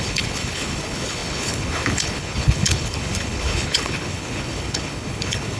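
Eating sounds: a handful of sharp mouth clicks and smacks from chewing grilled meat, scattered through with a second or so between them, the loudest two about midway and a little after.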